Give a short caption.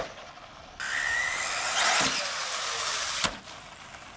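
Arrma Typhon 6S brushless RC buggy driven hard on dirt in repeated throttle bursts: the motor whine rises and falls in pitch with each burst, with a few sharp knocks.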